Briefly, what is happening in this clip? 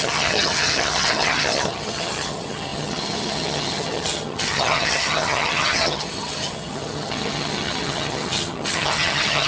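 Langmuir Crossfire CNC plasma torch cutting metal: a loud rushing hiss of the arc and air that breaks off and restarts several times as the torch moves between cuts. A steady hum from a large floor fan running beside the table sits underneath.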